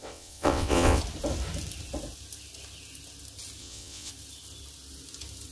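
Small oat pancakes frying in melted butter in a non-stick pan: a faint, steady sizzle with fine crackles. A brief thump and rustle about half a second in.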